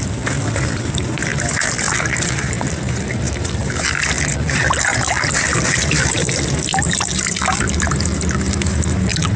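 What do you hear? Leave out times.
Water splashing and trickling.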